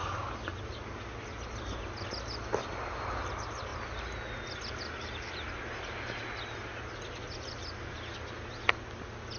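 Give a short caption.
Small birds calling with many short, repeated chirps over a steady low hum of outdoor background noise.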